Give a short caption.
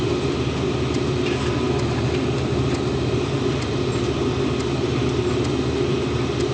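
Canon inkjet photo printer running as it prints a photograph and slowly feeds the sheet out: a steady mechanical hum.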